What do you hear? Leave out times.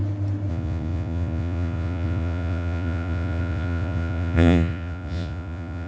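A 1 kW VHF linear amplifier running just after switch-on: a steady hum from its power supply and cooling fans.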